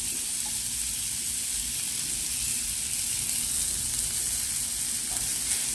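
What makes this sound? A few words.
griddle frying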